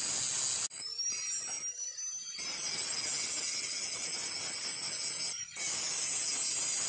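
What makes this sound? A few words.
angle grinder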